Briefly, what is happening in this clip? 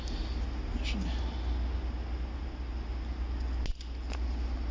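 Small cutters trimming the metal blades of a blade fuse.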